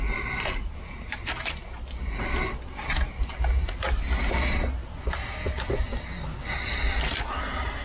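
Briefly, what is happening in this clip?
Small scissors snipping double-sided foam tape around the edges of a reversing-camera monitor, in irregular sharp clicks and snips with short rustles as the monitor and its cable are handled.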